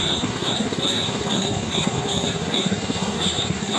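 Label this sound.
insect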